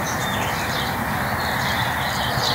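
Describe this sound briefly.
Small birds chirping and singing faintly over steady background noise.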